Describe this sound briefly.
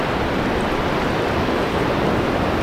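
Wind buffeting the camera microphone on an exposed sea cliff, a loud steady rush heaviest in the lows, with the ocean surf below mixed in.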